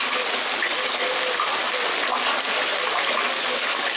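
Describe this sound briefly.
Steady rainfall, with many individual drops heard as short ticks over an even hiss.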